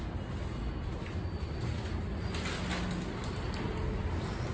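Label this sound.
fabric rustle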